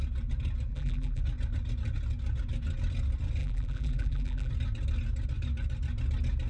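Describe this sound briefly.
Motorboat under way at a steady speed: an even, low engine rumble mixed with the rush of churning wake water, the engine running smoothly.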